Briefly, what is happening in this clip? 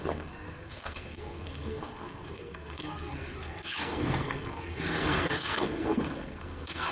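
Metal spatula stirring and scraping chunks of meat in a steel kadai.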